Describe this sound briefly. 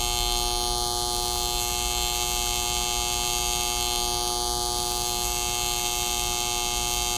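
Steady electric buzz of a simulated AC TIG welding arc from a Soldamatic augmented-reality welding simulator.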